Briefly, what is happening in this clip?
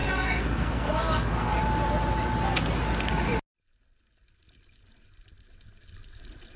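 Wind buffeting the phone's microphone over the steady rumble of a motorboat under way, with indistinct voices.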